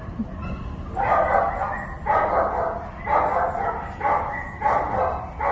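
A dog barking repeatedly, about once a second, starting a little under a second in; the barks come slightly closer together toward the end.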